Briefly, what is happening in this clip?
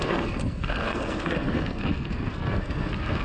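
Commencal mountain bike riding down a dirt singletrack: wind buffeting the microphone over a steady rumble of tyres on dirt, with frequent knocks and rattles from the bike over the bumps.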